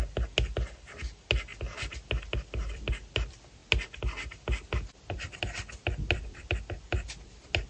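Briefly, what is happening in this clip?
Plastic stylus tip tapping and scratching across a tablet's glass screen while handwriting, a dense, irregular run of quick clicks and short strokes.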